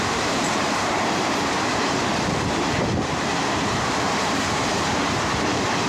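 ICF passenger coaches of an express train rushing past at speed close by: a loud, steady rush of wheels on rails and air.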